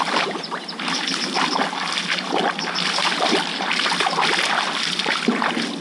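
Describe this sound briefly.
Shallow pond water splashing and sloshing as a person wades knee-deep and handles fish. The splashes come irregularly.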